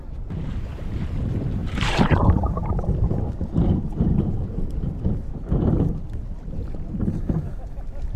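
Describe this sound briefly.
Wire crab trap with a GoPro inside dropping into the sea.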